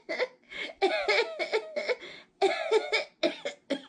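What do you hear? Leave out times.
A woman's voice making playful, wordless vocal noises and laughing in short bursts.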